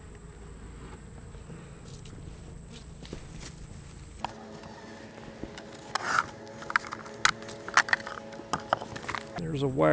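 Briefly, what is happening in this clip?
Honey bees buzzing.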